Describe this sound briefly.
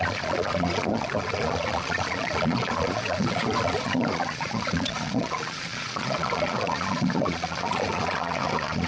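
Water gurgling and sloshing against the bow of a moving kayak, picked up close to the waterline; an uneven, continuous sound.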